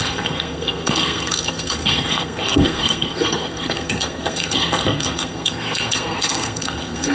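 Chewing and crunching of crispy fried catfish, with many small irregular crackles and clicks. A single louder sharp crack comes near the end.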